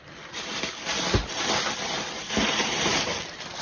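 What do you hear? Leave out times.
Plastic wrapping crinkling and rustling as gift items are handled and rummaged through, with a couple of soft knocks.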